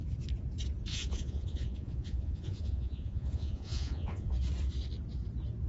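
Fingers handling and pulling nylon monofilament fishing line while tying a knot, giving soft, scratchy rubbing and rustling sounds in short patches, over a low steady hum.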